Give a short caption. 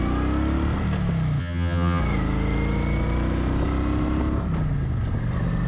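Motorcycle engine running under way.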